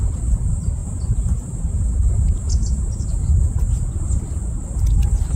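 Insects trilling steadily on one high pitch over a low, uneven rumble, with a few faint clicks.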